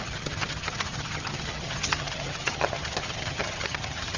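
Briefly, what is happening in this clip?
Steady rain with scattered drops ticking, over a low rumble.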